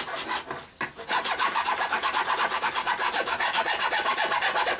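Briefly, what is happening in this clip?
Wood rasp scraping the bark off a rattan cane in quick back-and-forth strokes, rounding the stave.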